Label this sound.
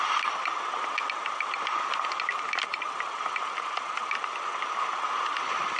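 rain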